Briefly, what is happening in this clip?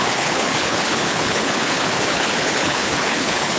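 Floodwater rushing under a raised reservoir sluice gate, a loud, steady rush of falling, churning water.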